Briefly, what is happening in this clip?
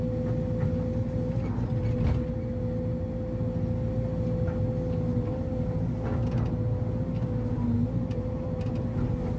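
Sumitomo SH210 hydraulic excavator running as it digs, heard close up.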